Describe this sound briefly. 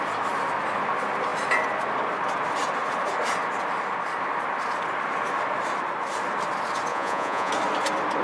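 Light clicks and knocks of a plastic-handled strap oil filter wrench being fitted and worked around a stuck spin-on oil filter.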